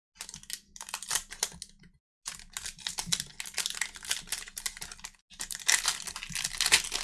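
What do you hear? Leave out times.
Crinkling and tearing of a foil trading-card pack wrapper being ripped open, with the cards inside shuffled and handled, in several stretches of dense crackling.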